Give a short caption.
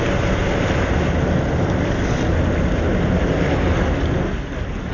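A sportfishing boat's engines running steadily under a wash of churning water at the stern, with wind buffeting the microphone.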